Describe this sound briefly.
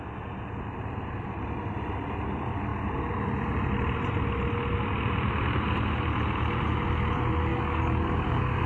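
Diesel farm tractor engines running steadily under load while pulling rear levelling blades through sandy soil.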